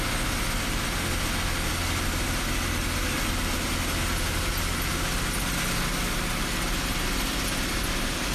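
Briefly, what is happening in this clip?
A roadways bus running along at a steady pace, heard from inside the cabin: a constant engine hum with road and rattle noise.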